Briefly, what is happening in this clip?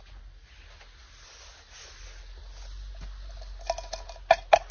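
Snow being scrubbed and swirled around inside a metal camping pot to clean it. Two sharp clinks come first.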